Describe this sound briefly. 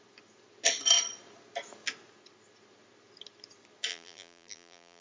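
Wooden double-pointed knitting needles clicking and tapping against each other as stitches are worked, in scattered light ticks.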